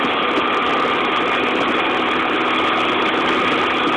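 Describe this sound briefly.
Engine of a road vehicle under way at cruising speed, over a steady rush of road noise.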